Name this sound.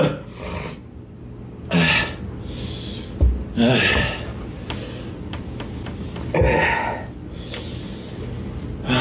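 cough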